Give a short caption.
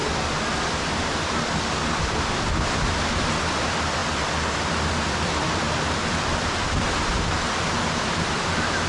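Rain falling steadily on a swimming pool's water surface, an even hiss without pauses.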